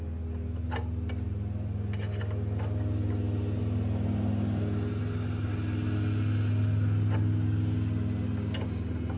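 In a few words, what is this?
machine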